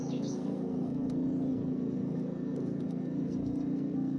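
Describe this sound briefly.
Steady low hum of a distant motor.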